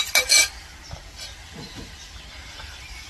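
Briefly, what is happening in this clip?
Spoon stirring in a small metal cup of vegetable broth, with a few sharp clinks of metal on metal.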